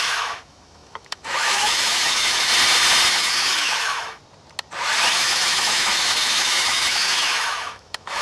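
RIDGID 18V cordless band saw cutting a pine board. It runs in three bursts of two to three seconds, winding down twice in between, with short quiet gaps that hold a few small clicks.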